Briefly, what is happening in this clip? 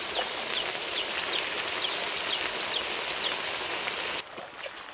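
Whole chickens and boiled eggs cooking in red sauce in a large metal pan, sizzling steadily with a scatter of small pops.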